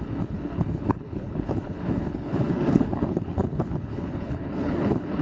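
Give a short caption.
Steady low rumble of an idling engine.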